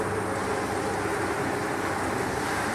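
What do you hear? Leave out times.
Snack production line machinery running.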